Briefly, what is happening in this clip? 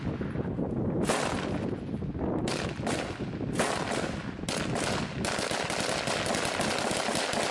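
Close-range small-arms gunfire.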